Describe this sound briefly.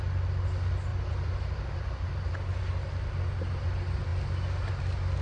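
Rail grinder train's diesel engines running as it approaches: a steady low rumble.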